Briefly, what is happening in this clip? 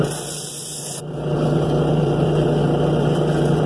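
Drill press running steadily with an inflatable sanding drum in its chuck, the sandpaper sleeve rasping against the inside of a cherry wood bowl in several stretches.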